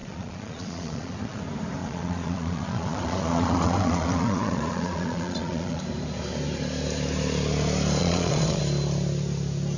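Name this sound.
vehicle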